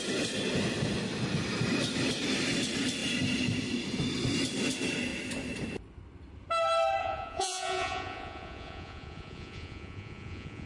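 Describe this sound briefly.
Passenger coaches rolling past at speed.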